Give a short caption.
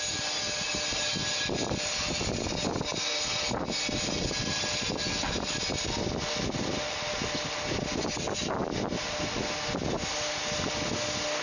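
A 24-inch stop head being run through a test cycle: a steady mechanical hum.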